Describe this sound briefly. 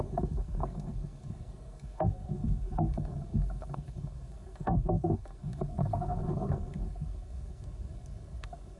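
Underwater water noise picked up by a speargun-mounted camera.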